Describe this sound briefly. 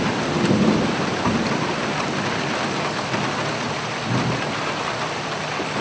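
Steady heavy rain with rolling rumbles of thunder that swell and fade several times.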